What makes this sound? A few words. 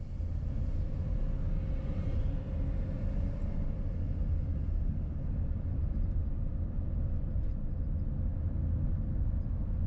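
vehicle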